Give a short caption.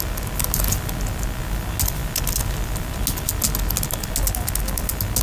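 Typing on a computer keyboard.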